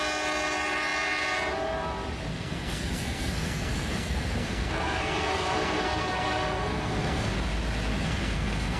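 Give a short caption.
Freight train of covered hopper cars rolling past with a steady rumble and clatter of wheels on rail.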